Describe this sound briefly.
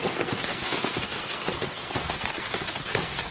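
Wind buffeting the microphone.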